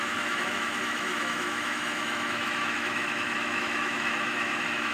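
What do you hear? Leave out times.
Bosch kitchen machine's blender motor running steadily at speed, its blade churning milk and Oreo cookies in the jug.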